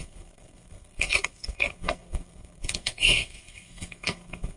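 Scattered light clicks and taps of small plastic toys being handled and moved on a tabletop, with a brief scrape about three seconds in.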